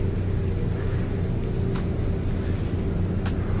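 Steady low hum of city background noise, with a constant droning tone and two faint clicks about two and three and a half seconds in.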